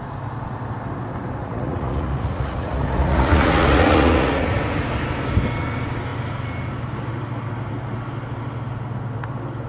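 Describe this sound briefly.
Deutz-Fahr StarLiner 4045H combine harvester running steadily while threshing grain, a low hum from the machine throughout.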